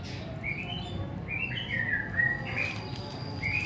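A small bird singing: a run of short chirping notes stepping down in pitch, followed by another phrase starting near the end.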